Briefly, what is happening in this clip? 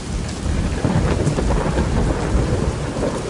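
Steady rain with rolling thunder.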